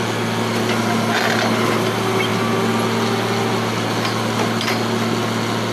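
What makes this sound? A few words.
drilling rig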